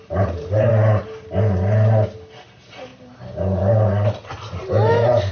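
A dog growling in a series of low growls, about five, each under a second long with short pauses between.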